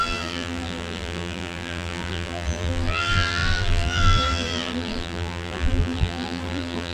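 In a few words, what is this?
chicken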